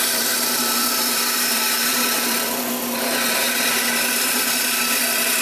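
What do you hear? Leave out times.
Bandsaw running with a steady hum, unbroken and at an even level.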